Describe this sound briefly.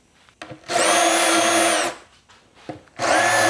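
Cordless drill boring confirmat screw holes in 18 mm melamine chipboard through a drilling jig.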